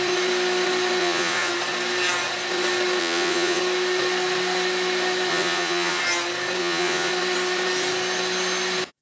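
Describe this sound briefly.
Electric planer running steadily with a constant hum, planing a face of eucalyptus boards.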